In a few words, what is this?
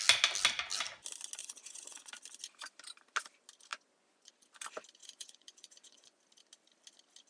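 ratchet wrench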